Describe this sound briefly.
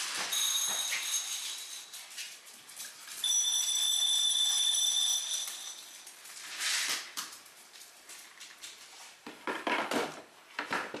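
Kitchen clatter of dishes and cutlery being handled, with knocks from cabinets and drawers.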